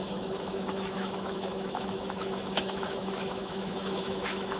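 Soy sauce braising liquid bubbling faintly in a wok around a whole chicken, over a steady low hum, with a light tap about two and a half seconds in.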